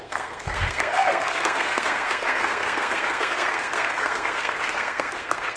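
Large audience applauding steadily, tapering off near the end.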